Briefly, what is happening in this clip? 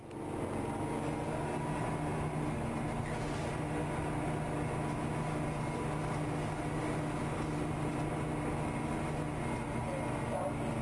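Detroit Diesel 6V92TA two-stroke V6 diesel of a 1990 Orion I transit bus, heard from inside the cabin.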